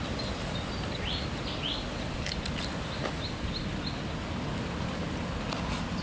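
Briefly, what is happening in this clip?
Outdoor ambience: a steady low rumble.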